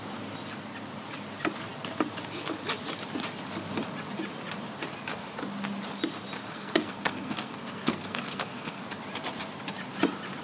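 Scattered soft crunches and taps of footsteps on wood-chip mulch, with the occasional thud of a small rubber ball being kicked into the air.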